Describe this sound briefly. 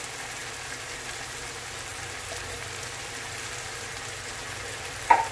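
A pan of sautéed garlic, onions and tomatoes sizzling steadily as it cooks. A few short sharp clinks come now and then.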